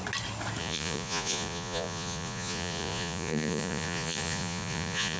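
Scattered sharp knocks of a softball being handled in infield practice, about six in all, the loudest about three and a half seconds in. A steady low hum runs underneath.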